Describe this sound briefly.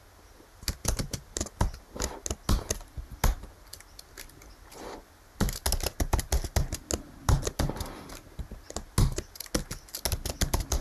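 Typing on a computer keyboard: irregular runs of key clicks broken by short pauses.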